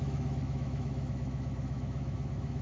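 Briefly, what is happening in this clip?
Turbocharged small-block Ford V8 in a Foxbody Mustang running on its first start-up with a newly built custom turbo kit.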